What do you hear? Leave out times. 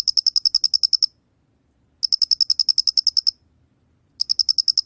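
Male Loxoblemmus doenitzi (모대가리귀뚜라미) cricket calling, recorded at 29 °C.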